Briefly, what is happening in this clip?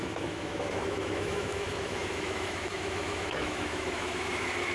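Freshly rebuilt Subaru EJ flat-four engine (EJ20 short block with EJ18 heads) idling steadily just after being started, running pretty good.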